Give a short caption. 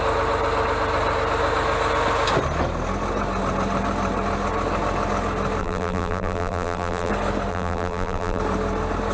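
Atlas 1602 wheeled excavator's diesel engine running steadily under load while its front blade pushes snow.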